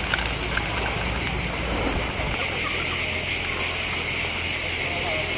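A steady, finely pulsing chorus of summer insects. There is a sharp click about a quarter of half a second in, followed by a few lighter ticks, and a low hum underneath stops about halfway through.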